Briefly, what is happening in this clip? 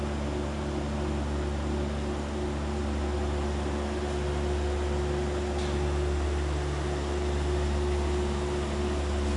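Steady drone of sawmill line machinery, electric drive motors and reduction gearboxes running: a deep hum with several steady higher tones above it and a faint hiss.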